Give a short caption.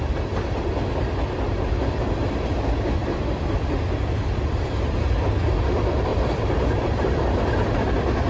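Covered hopper cars of a freight train rolling across a steel truss bridge: a steady, low rumble with the clatter of wheels over the rail joints.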